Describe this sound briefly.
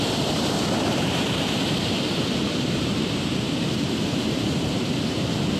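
Ocean surf on a sandy beach.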